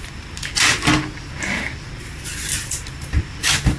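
Hands pulling and shaping yeast dough in a floury plastic mixing bowl: soft handling noise with a few light knocks against the bowl, the loudest about a second in and a short cluster near the end.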